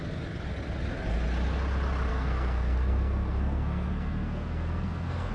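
A motor vehicle's engine rumbling as it passes, coming in strongly about half a second in and easing off near the end, over general street traffic noise.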